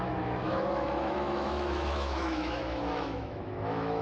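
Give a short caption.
Winged sprint car's V8 engine running hard around the oval on a qualifying lap, its pitch rising and falling with the straights and turns.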